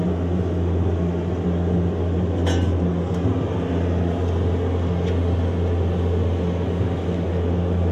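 A steady low mechanical hum, with a sharp metal clink about two seconds in and a couple of fainter ticks as a meat skewer is handled and set into the rotisserie's metal skewer rack.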